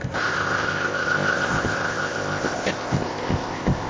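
A vehicle engine idling under a steady hiss, with a thin steady whine and scattered low thumps; the sound comes in abruptly just after the start.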